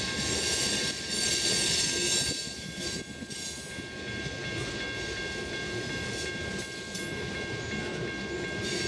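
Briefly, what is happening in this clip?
Freight cars rolling past on the rails: a steady rumble and clatter of wheels, with a steady high whine and a few sharp clanks.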